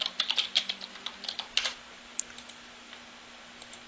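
Computer keyboard being typed on, a quick run of keystroke clicks through the first two seconds, then only a faint steady hum.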